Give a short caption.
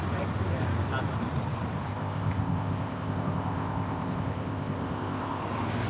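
Road traffic noise.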